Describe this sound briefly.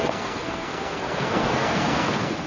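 Sea waves washing against a rocky shore, with wind buffeting the microphone.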